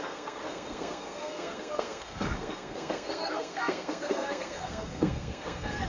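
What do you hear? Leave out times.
Vintage railway carriage running at speed: the wheels clatter over the rail joints and the carriage rattles, with passengers' voices mixed in.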